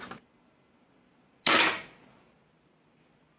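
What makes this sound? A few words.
air rifle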